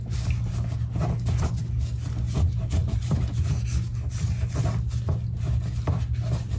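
Gloved hands pressing grated cassava down in a metal cake tin with the base of another baking tin: faint rubbing with a few soft knocks against the tin, over a low steady hum.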